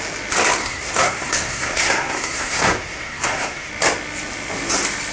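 Wrapping paper rustling and crinkling as a present is wrapped by hand, in short irregular crackles about once or twice a second.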